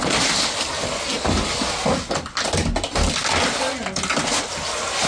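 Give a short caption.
Gloved hand smearing and scraping wet mud plaster onto a mud wall around a window frame: a run of gritty scrapes and small crackling ticks.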